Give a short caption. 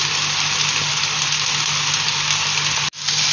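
Rice, lamb and vegetables sizzling and crackling in a hot wok as they are stir-fried with a wooden spoon, with a steady dense frying noise full of small pops.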